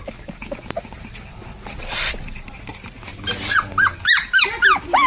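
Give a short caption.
Labrador retriever puppies whining in short, high, rising-and-falling cries.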